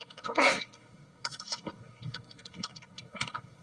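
Typing on a computer keyboard: a run of quick, irregular keystrokes. One brief, louder burst of noise comes about half a second in.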